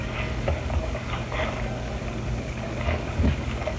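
Paper napkins rustling as they are handled and shuffled, a few short rustles over a steady low hum.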